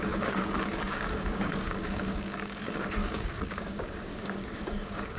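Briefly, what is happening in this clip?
A Diamondback Mason Pro hardtail mountain bike rolling over a dirt singletrack: the knobby tyres crunch over dirt and loose stones, and the bike rattles and knocks over bumps.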